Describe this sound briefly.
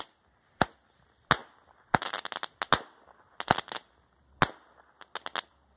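Dominator 'Creeper' 7-shot consumer firework cake firing.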